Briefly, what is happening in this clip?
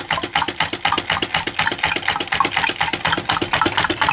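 Homemade tin-can Stirling engine and its water pump running, a rapid, even clicking of the working parts.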